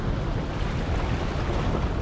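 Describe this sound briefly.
High floodwater rushing and churning through a spillway: a steady, loud rush of whitewater.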